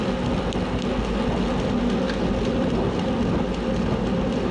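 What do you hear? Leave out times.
Road bike ridden at race speed.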